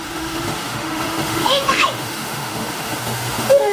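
Steady rushing hiss of water churning in a goldfish tub. A short voiced exclamation cuts in about two seconds in, and a voice starts near the end.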